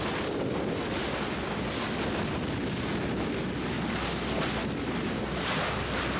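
Wind buffeting the microphone and water rushing along the hull of a boat under way, over a steady low rumble.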